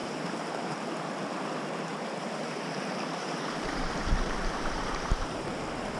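Shallow mountain river rushing and splashing over rocks in a steady wash of water noise. About three and a half seconds in, a low rumble on the microphone rises and lasts nearly two seconds before dropping away.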